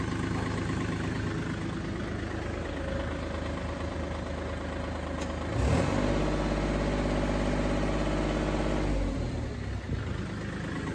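Kubota L4018 tractor's diesel engine running with the hand throttle raised. About five and a half seconds in, its note turns louder and deeper for some three and a half seconds as the engine takes the load of the hydraulic three-point hitch, then settles back.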